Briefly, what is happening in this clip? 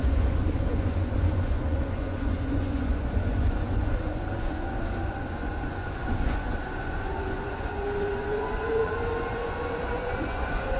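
Interior of an Esslingen GT4 articulated metre-gauge tram under way: a steady rumble of wheels on rail.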